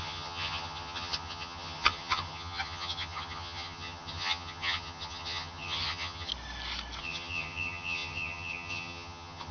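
Scattered clicks and knocks as a garden hose and its fittings are handled, the sharpest about two seconds in. Later a bird calls a quick run of short chirps in the background.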